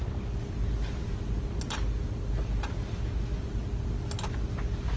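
A few faint, sharp computer mouse clicks, spaced a second or more apart, over near silence.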